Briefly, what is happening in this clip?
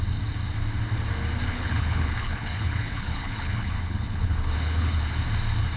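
Lexus IS300's 2JZ-GE inline-six running hard through an autocross run, rising and falling with throttle, heard through an aftermarket cat-back exhaust under a constant heavy low rumble.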